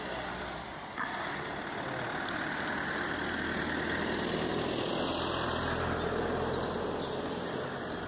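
A motor vehicle passing, its engine and road noise rising to a peak about five and a half seconds in and then fading. There is a single sharp click about a second in.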